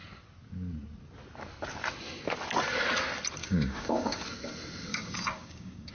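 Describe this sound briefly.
Small metal clicks and rattles as an engine's carburetor and its linkage rods are worked loose by hand and with pliers.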